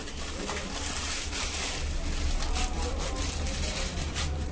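Butter paper rustling and crinkling as it is folded and pressed around a wrapped roll, a run of quick papery crackles.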